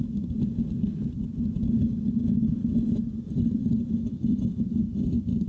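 Fingertips scratching and rubbing the metal mesh grille of a Blue Yeti USB microphone. The result is a dense, rapid, deep crackling scratch that goes on without a break.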